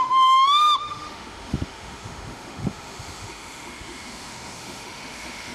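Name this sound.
steam locomotive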